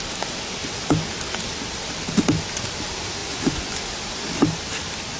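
Folding knife carving into a green branch, removing wood toward a stop cut: five short, sharp clicks roughly a second apart as the blade bites and chips break away.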